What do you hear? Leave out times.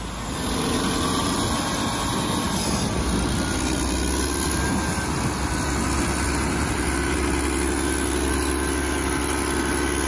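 Caterpillar 160M motor grader's diesel engine running as it clears snow from the road, with passing traffic.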